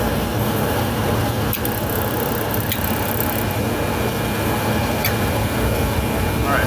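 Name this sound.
oven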